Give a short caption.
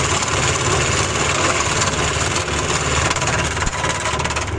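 Woodworking power tool running steadily, with a constant whine and a few brief dips in level.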